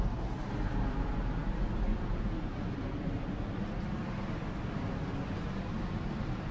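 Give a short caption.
Steady low outdoor rumble of road traffic.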